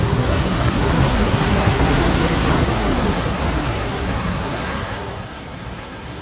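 Ocean wave breaking: a loud, even rush of surf that eases off about five seconds in.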